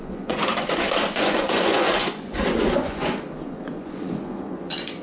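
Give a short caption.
Cutlery drawer being opened and metal utensils rattling as a hand rummages through them.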